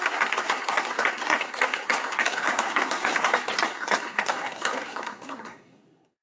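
Audience applauding, with dense clapping that fades out near the end.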